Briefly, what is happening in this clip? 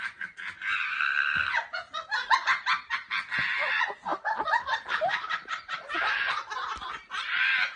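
A recorded laugh looped over and over.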